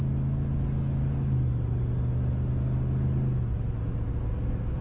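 GM 6.6 L L8T gas V8 with a Borla exhaust, heard from inside the truck's cab, pulling steadily under acceleration at around 3,000 rpm. The engine note drops about three and a half seconds in as the transmission shifts up.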